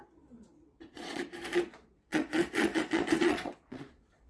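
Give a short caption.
Small folding saw blades cutting a softwood board with quick back-and-forth rasping strokes, in three spells. The first spell is a Victorinox Swiss Army knife's saw.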